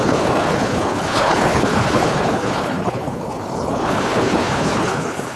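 An even rushing noise like surf that swells twice and fades out at the end.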